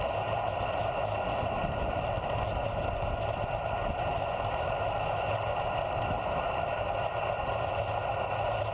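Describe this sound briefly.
Steady wind rush over the camera's microphone, mixed with tyre and road rumble, as a bicycle coasts fast downhill on asphalt.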